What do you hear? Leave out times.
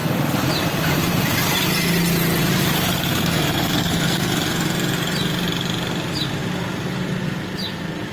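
Road traffic going by.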